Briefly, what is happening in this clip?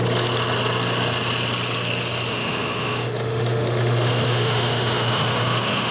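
Wood lathe running with a steady hum while a turning tool cuts into the spinning cocobolo, hollowing out the inside of a small box.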